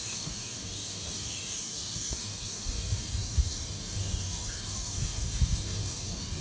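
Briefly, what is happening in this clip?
Outdoor ambience: a steady, even background hiss.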